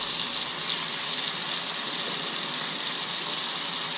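King mackerel fillets searing in hot olive oil in a cast iron skillet, a steady high sizzle.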